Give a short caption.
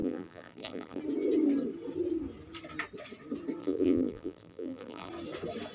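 Several caged ringneck doves cooing, low rolling coos overlapping almost without a break. A few sharper clicks and short chirps sound above them.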